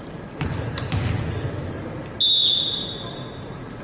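A referee's whistle blows one long high blast, fading away after a second or so, which in volleyball gives the server the signal to serve. A few sharp knocks of a volleyball bounced on the hardwood court come before it, in a reverberant hall.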